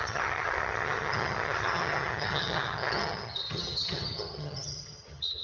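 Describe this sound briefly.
An indoor ball game in a sports hall.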